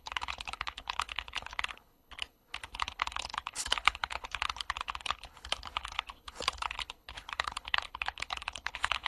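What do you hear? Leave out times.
Fast touch-typing on a mechanical keyboard fitted with partly lubed Gateron Optical Brown tactile switches, spring-swapped and filmed: a rapid, continuous stream of key clacks with a few brief pauses.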